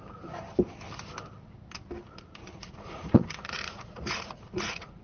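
Hand ratchet with a 13 mm socket turning the power steering belt adjuster bolt on a BMW E30's engine, its pawl clicking and rasping in short spells, with a couple of sharp metal knocks of the tool.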